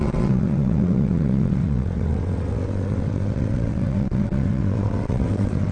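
Motorcycle engine heard from on board as it is ridden: the revs drop at the very start, then it runs steadily, the pitch climbing slowly as it picks up speed again.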